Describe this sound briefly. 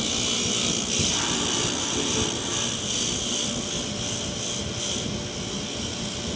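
Electric motor spinning an 80-grit sanding disc at high speed with a steady hum.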